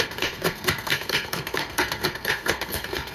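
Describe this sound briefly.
A tarot deck being shuffled hand over hand.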